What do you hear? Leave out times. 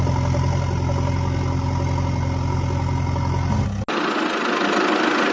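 Engine sounds in spliced clips that cut abruptly from one to the next. One engine is running.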